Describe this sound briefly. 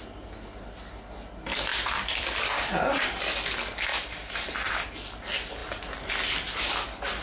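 Baking paper rustling and crinkling as a puff-pastry strudel is rolled up and lifted in it, in irregular bursts.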